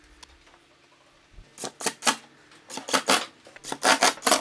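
Cordless impact driver driving screws through an aluminium T-track into plywood, fired in short trigger bursts: three runs of quick, sharp bursts spread over the last few seconds.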